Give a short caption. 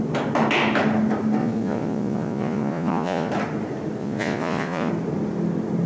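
Steady low hum of a building's ventilation system.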